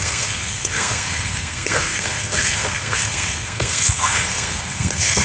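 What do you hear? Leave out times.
Metal spatula scraping and stirring thick masala paste in a steel kadai, the paste sizzling with a little water added as it is fried down.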